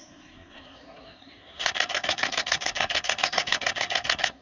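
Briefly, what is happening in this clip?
Canon camera shutter firing in continuous burst mode.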